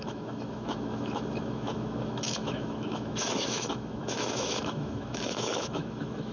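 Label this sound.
noodle slurping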